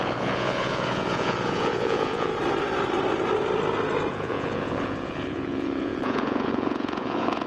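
Mi-35M attack helicopter flying past: loud, steady rotor and turbine engine noise. The pitch of its whine drops about six seconds in.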